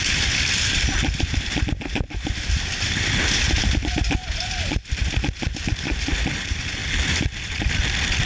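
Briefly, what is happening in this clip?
Bobsled running down an iced track: the runners hiss and rumble on the ice and the sled rattles, growing steadily louder as it gathers speed.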